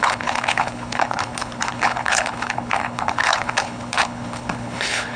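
Megaminx layers turned quickly by hand as a last-layer (PLL) algorithm is run: a rapid, uneven run of plastic clicks and clacks that stops about three and a half seconds in. A brief soft rustle follows near the end.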